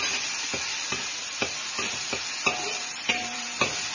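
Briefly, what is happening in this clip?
Chicken and diced carrot sizzling in a wok, a steady hiss.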